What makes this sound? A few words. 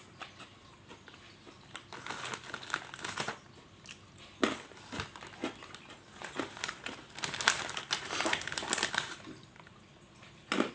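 rustling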